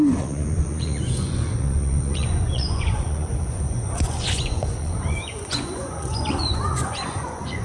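Small birds chirping in short scattered calls over steady outdoor background noise. There is a brief low sound right at the start and a single sharp click about four seconds in.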